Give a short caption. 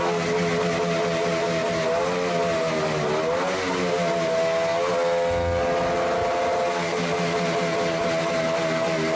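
Suzuki GT500's two-stroke parallel-twin engine running under load on a rolling-road dyno.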